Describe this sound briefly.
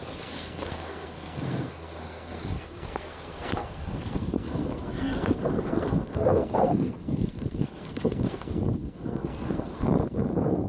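Skis sliding and turning through deep powder snow, an uneven rushing that swells and fades with each turn, with a few sharp knocks along the way.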